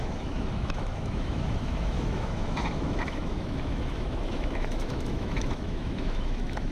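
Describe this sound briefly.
Mountain bike rolling fast down a dirt and gravel trail: tyre crunch and frequent rattles and knocks from the bike over bumps, under heavy wind noise on the microphone.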